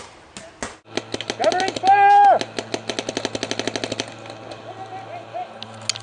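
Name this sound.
paintball gun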